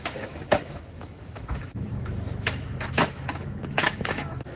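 Skateboard sounds: wheels rolling with a steady low rumble from about two seconds in, and several sharp clacks and knocks of the board hitting the ground.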